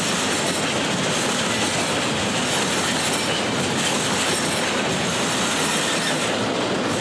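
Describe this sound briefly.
Norfolk Southern intermodal freight train's double-stack container well cars rolling past at close range: a loud, steady rolling noise of steel wheels on the rails.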